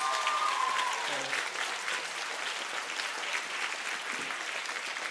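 A crowd applauding steadily, with a few voices calling out over the clapping in the first second.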